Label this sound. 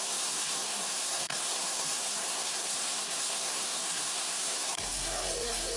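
noise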